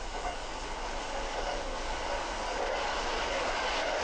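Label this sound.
train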